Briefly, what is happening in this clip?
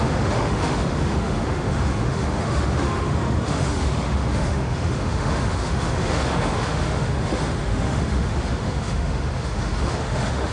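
Mixed R68/R68A subway train pulling into an elevated station.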